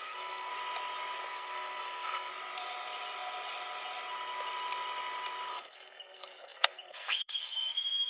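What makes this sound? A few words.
router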